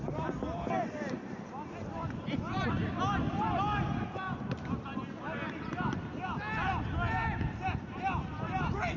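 Several voices shouting short calls back and forth during a football match, the shouts coming in clusters through the whole stretch over a low background rumble.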